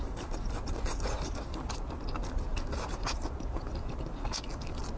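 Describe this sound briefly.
Close-miked chewing and biting of food: pan-fried buns and sausage being bitten and chewed.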